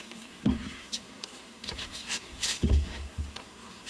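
Handling noises at a workbench as a glue bottle and a guitar body are moved about: a sharp knock about half a second in, light rustling and small clicks, then a duller thump near three seconds.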